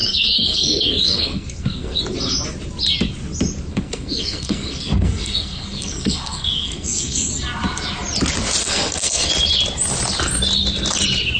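Small birds chirping on and off over a low outdoor rumble, with faint scattered clicks and one thump about four and a half seconds in.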